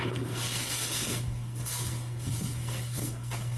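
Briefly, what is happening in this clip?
Flat cardboard craft pieces being handled, slid and set down on a wooden tabletop: scattered light taps.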